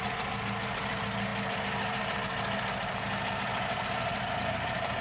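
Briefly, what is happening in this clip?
Opel Ascona i400's 2.4-litre 16-valve four-cylinder engine idling.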